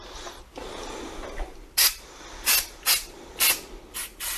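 Aerosol brake cleaner being sprayed from the can into a seized handbrake lever mechanism to flush it out. A faint hiss comes first, then a series of short sharp spray bursts about half a second apart, with a slightly longer burst near the end.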